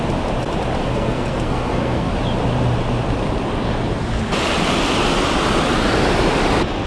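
Steady rushing of wind and rain in a storm, with a low drone underneath. A brighter hiss cuts in abruptly about four seconds in and cuts out again a couple of seconds later.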